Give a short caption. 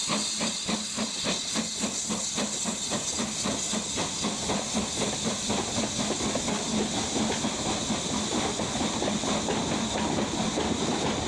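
BR Standard Class 9F 2-10-0 steam locomotive 92212 pulling away, its exhaust chuffing over a steady steam hiss.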